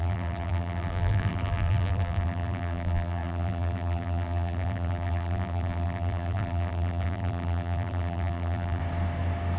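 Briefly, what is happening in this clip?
Steady low machine hum with a faint steady high tone and hiss, from a computer working under a rendering load.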